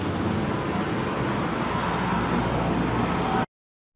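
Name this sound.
traffic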